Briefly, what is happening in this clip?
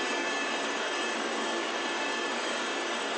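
TIG welding arc hissing steadily as filler rod is fed into a sheet-metal seam.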